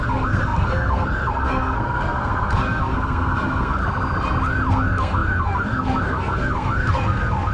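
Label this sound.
police siren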